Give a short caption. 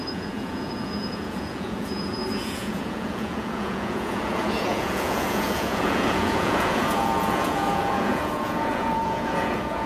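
Korail Line 1 electric train pulling into the platform, getting louder as it brakes.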